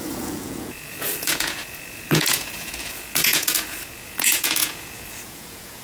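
Four sharp clicks about a second apart, each trailing into a short rattle of smaller ticks: clear plastic headlight lenses snapping into a small powder-coated metal toy bumper.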